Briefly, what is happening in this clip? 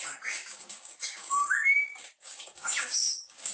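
African grey parrot vocalising: a run of short, rough chattering sounds.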